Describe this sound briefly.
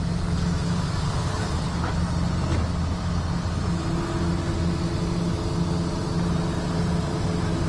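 Heavy diesel engine of a Western Star 9055XL rotator wrecker running steadily at a constant speed.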